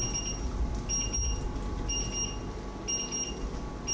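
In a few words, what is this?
appliance beep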